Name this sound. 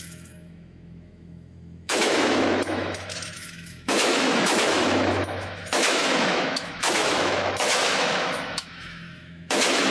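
rifle gunshot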